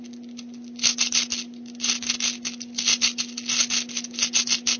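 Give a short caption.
Hungarian rings puzzle being turned by hand.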